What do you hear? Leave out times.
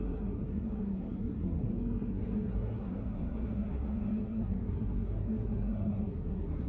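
Scania K230UB city bus's five-cylinder diesel engine and drivetrain running as the bus drives along, heard from inside the passenger cabin, the engine note rising and falling gently.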